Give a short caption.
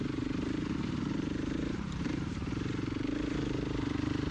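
Dirt bike engine running on trail, the throttle rising and falling so its pitch steps up and down.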